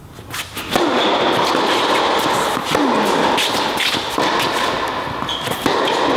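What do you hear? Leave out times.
Tennis balls struck by rackets and bouncing on an indoor hard court.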